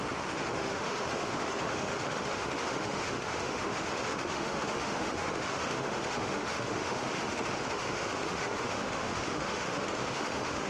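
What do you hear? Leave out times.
Heavy rain falling steadily on forest foliage and branches: an even, unbroken hiss.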